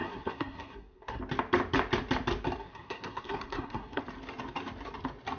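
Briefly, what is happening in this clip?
Wire hand whisk beating a cream in a small stainless steel saucepan: a fast, steady rattle of the wires against the pan, broken by a few short pauses. A brief clatter comes just before the whisking starts.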